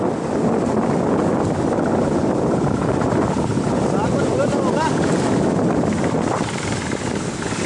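Shallow mountain river rushing over rocks in a steady, loud wash, with wind buffeting the microphone.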